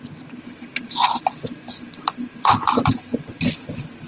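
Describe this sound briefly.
Irregular clicks, taps and light knocks of small parts being handled: a clear plastic box and the metal case of a laptop hard drive being turned and set down, over a faint steady low hum.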